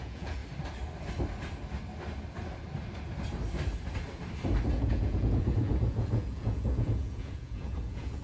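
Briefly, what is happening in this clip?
Passenger sleeper carriage rolling along the track, heard from inside the corridor.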